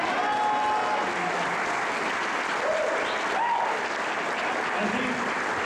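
Audience applauding steadily, with a few voices calling out over the clapping.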